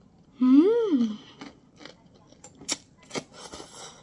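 A short vocal 'ooh' that rises and then falls in pitch about half a second in, the loudest sound here. It is followed by noodles being slurped and a few sharp clicks of metal chopsticks against a bowl.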